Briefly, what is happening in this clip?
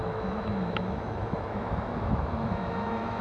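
Electric 450-size RC helicopter in flight: a steady whine from motor and rotor, with lower tones that waver up and down as it manoeuvres.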